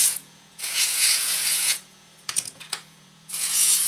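Aerosol can of dry contact cleaner sprayed onto a RAM module's edge contacts in short hissing bursts, three of them about a second each, to clear oxide from contacts that keep making intermittent contact. A few small clicks come between the second and third bursts.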